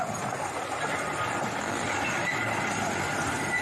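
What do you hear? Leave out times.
Miniature park train passing close by: a steady rumble of its wheels on the track, with a few short high wheel squeals.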